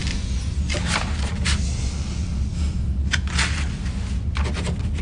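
Pen scratching across paper in short strokes as a document is signed, with light paper handling, over a steady low room hum.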